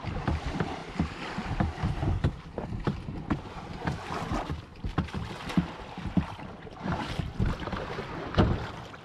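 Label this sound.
wind noise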